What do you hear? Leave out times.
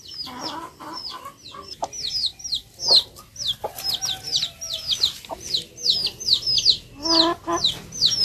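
Chicks peeping over and over.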